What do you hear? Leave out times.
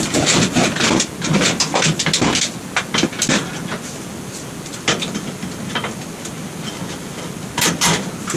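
Hand work on metal and plastic parts.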